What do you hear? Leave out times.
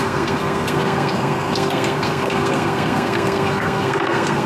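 Honeywell ES800 evaporative air cooler running: its fan blows steadily while its pump trickles water through the cooling pad, with faint scattered clicks.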